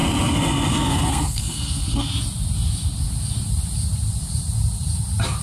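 Monitor lizard hissing in a defensive bluff: a long breathy hiss that stops abruptly about one and a half seconds in. A few faint clicks follow over a steady low rumble.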